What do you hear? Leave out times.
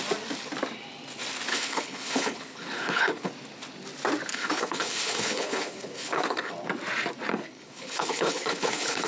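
Irregular clatter and knocks of groceries and plastic bags being handled at a store checkout, with bits of murmured voices.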